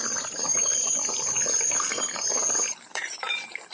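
Fish curry bubbling at a simmer in a large metal pot over a wood fire, with coconut oil being poured over it. A few light clicks about three seconds in, as a spoon goes into the pot.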